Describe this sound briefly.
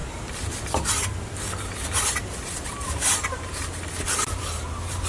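Cleaver slicing raw snakehead fish meat on a wooden cutting board.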